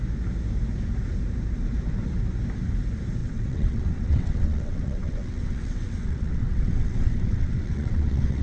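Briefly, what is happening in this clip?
Ford F-150 pickup driving on a dirt road, heard from inside the cab: a steady low rumble of engine and tyres on the dirt surface.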